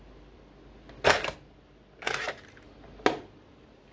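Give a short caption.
Plastic clicks and clacks from a Sankyo STR-100E cassette recorder's tape deck: the eject key is pressed and the cassette door pops open, the cassette is pulled out, and the door is snapped shut. Four sharp clicks in all.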